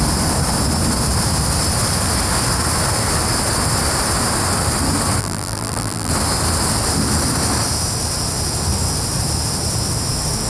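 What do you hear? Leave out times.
Steady high-pitched chorus of crickets.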